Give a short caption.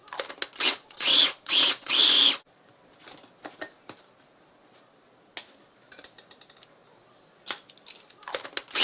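Electric mini food chopper pulsed in short bursts on the chop setting, mincing raw tuna.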